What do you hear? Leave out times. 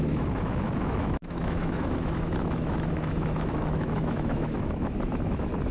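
Motorcycle engine running at a steady pace while riding, with wind rushing over the microphone.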